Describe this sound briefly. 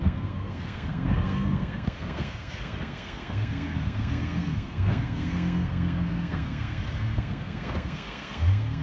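Motorboat engine running, its pitch stepping up and down with the throttle and with several brief rising revs, over steady wind and water noise.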